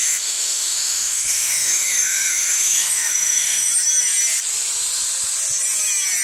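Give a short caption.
Electric angle grinder with a thin cut-off disc cutting through rusty disc-plough steel plate. It makes a high, steady whine, and the pitch rises and falls as the disc bites into the cut and eases off.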